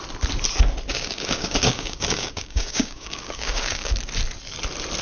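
Plastic packaging crinkling and rustling in the hands as a jump starter is unwrapped: a steady run of irregular crackles.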